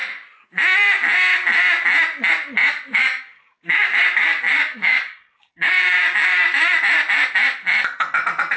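A DUX single-reed wooden duck call blown in runs of loud quacks, four runs with short pauses between them. Near the end it goes into a faster run of short notes.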